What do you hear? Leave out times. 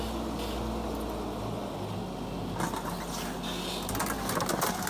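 A Bobcat's engine idling.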